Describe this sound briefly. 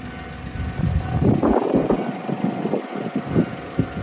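A motor vehicle engine idling close by.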